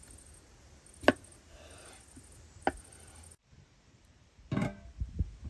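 A knife striking a wooden cutting board twice, two sharp knocks about a second and a half apart, as potatoes are cut. Near the end comes a brief clatter and a few dull thumps.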